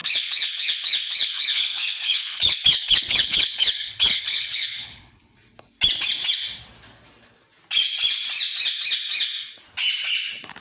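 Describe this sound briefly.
Caged white Indian ringneck parakeets squawking.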